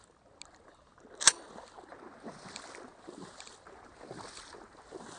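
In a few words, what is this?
wind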